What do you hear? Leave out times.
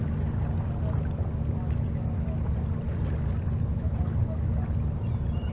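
Fishing troller's engine running steadily: a constant low rumble with a faint steady hum, as the boat motors slowly across calm water.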